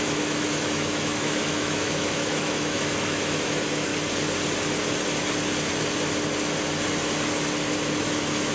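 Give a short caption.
Heavy equipment engine running steadily at constant speed, a loud even drone with a strong hum that does not change.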